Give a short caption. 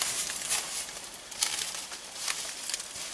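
Footsteps crunching and rustling through dry fallen leaves on a forest floor, fading as the walker moves away.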